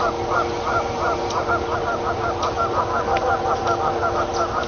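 Animal calls: a fast, even run of short call notes, about four or five a second, over a steady faint drone.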